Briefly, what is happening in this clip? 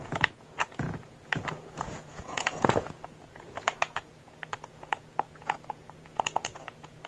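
Buttons of a handheld game controller clicking as they are pressed in quick, irregular runs, close to the microphone.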